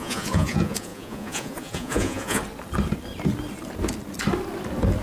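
Eating by hand: chewing and mouth smacking with irregular sharp clicks and soft thuds, along with fingers mixing rice on steel plates.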